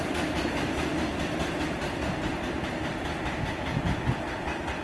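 Freight train of tank wagons rolling past on the rails, the wheels clicking over the rail joints in a steady rhythm over a continuous rumble as the last wagon moves away, with one louder knock about four seconds in.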